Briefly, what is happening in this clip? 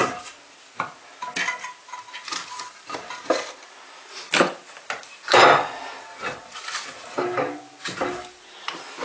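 Firewood knocking and clattering against a small iron wood stove as it is loaded.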